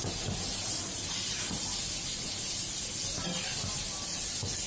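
Hands smoothing and patting a stack of fabric laid on a tiled floor: soft rustling over a steady hiss, with a few light taps.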